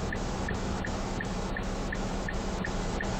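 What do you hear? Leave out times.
A turn-signal indicator clicking at an even, quick rate in a truck cabin, over the steady low hum of the engine and road noise as the truck slows to a stop.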